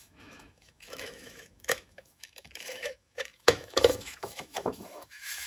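Cardstock panel rustling and scraping as a hand rubs and slides it on a craft mat and lifts it, with a few sharp crinkling taps about one and a half and three and a half seconds in.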